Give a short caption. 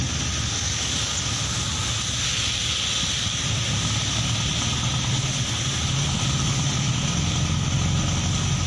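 Engine of the open-sided vehicle being ridden in, running steadily as it drives, with a steady hiss of tyres on the rain-wet road.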